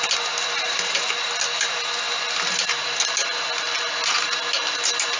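Clear plastic cling wrap crinkling and crackling in scattered short clicks as hands smooth it flat over a cardboard window opening.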